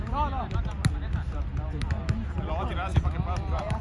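A football being kicked and volleyed between players: a few sharp thuds of boot on ball, about a second apart, over men's voices chattering and calling.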